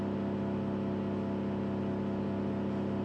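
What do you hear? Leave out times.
A steady electrical hum, a strong low tone with a stack of higher tones above it, unchanging and with no breaks.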